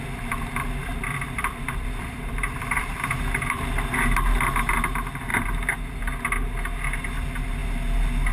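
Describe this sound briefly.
Airflow buffeting a wing-mounted camera's microphone as a hang glider flies: a continuous low rumble with irregular gusty surges.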